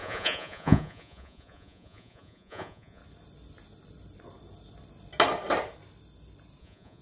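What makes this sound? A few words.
cooking pot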